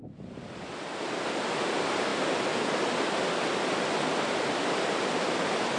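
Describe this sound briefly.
Rushing water of the West Lyn River tumbling over boulders and small waterfalls.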